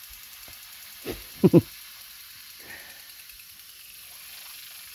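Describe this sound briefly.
Lawn sprinkler spraying water in a steady high hiss, with water falling over a dog standing in the spray.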